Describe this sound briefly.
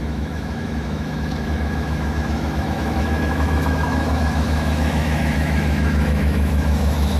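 GWR Class 158 diesel multiple unit approaching and running into the platform. Its underfloor diesel engines drone steadily and grow louder as it nears.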